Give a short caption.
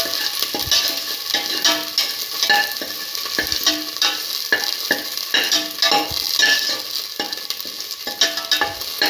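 Shallots and garlic cloves sautéing in oil in a steel pan: a steady sizzle with many small crackles, stirred now and then with a spatula.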